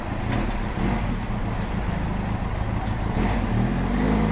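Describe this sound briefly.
Motorcycle engine running steadily at road speed, heard onboard under heavy wind rush over the microphone.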